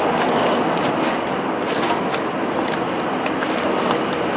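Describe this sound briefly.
A few small clicks and taps as the serpentine belt is worked onto the pulleys of the stopped engine, with a ratchet wrench on the belt tensioner.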